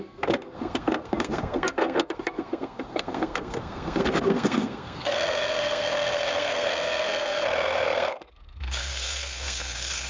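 Clattering of a tire plug kit and hand tools being handled for about five seconds. Then a steady mechanical hum from an air compressor for about three seconds and, after a short break, a loud hiss of air through the air chuck as it inflates the freshly plugged tractor tire.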